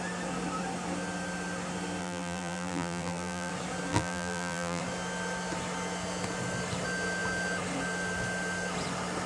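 Lulzbot TAZ 5 3D printer printing: its stepper motors sing in short steady tones that start and stop as the print head and bed move, over a steady low hum. There is a single sharp click about four seconds in.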